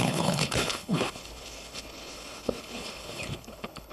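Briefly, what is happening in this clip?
A cardboard shipping carton handled and slid up off a plastic-wrapped box inside it: a few sharp knocks and rustles.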